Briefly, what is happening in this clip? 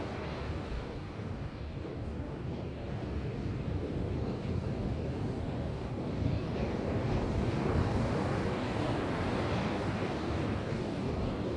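Ocean surf breaking: a continuous rushing wash of waves and whitewater.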